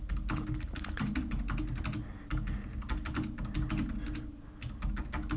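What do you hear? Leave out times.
Typing on a computer keyboard: a quick, uneven run of key clicks as a sentence is typed out.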